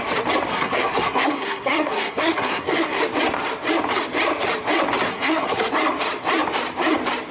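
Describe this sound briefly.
Hand backsaw cutting through a pine board in rapid, even back-and-forth strokes.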